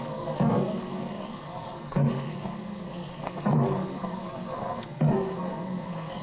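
A slow, even drum beat: four low strokes, one about every second and a half, each dying away quickly over a faint steady background.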